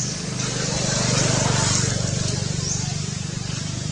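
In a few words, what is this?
road traffic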